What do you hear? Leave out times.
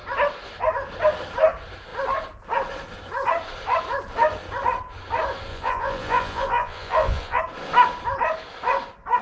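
A pack of hunting dogs baying on a wild boar's trail.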